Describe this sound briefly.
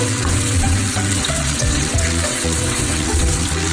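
Sliced onions frying and sizzling in a stainless steel pan, stirred with a wooden spoon that clicks and scrapes against the pan.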